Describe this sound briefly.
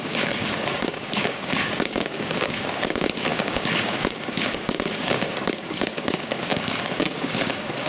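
Fireworks display.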